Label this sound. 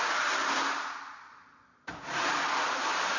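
drywall knife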